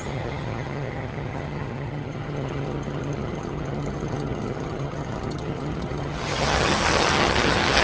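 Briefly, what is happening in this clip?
Horn of an Iowa Traction steeple-cab electric locomotive: two short blasts.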